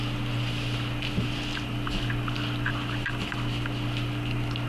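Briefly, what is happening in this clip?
A steady low mechanical hum throughout, with a few soft, sharp clicks and taps from a puppy playing with a cloth toy on a hard floor.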